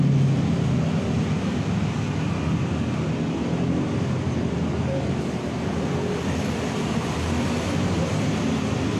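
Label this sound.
traffic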